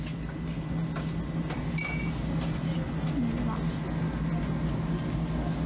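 A glass jar clinks once against glass, a short ringing ping about one and a half seconds in, over a steady low hum.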